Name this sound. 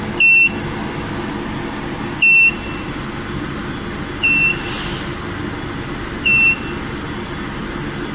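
induction heater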